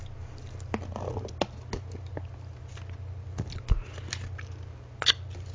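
Sparse light clicks and rustles of a small plastic food packet being handled and opened, over a steady low hum.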